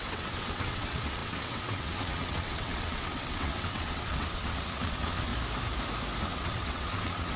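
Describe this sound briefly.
Muddy flash-flood water rushing steadily, a loud constant noise with no let-up.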